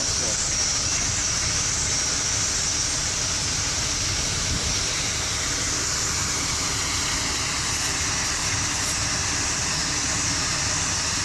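Steady outdoor background noise: an even high hiss over a low rumble, with no distinct event.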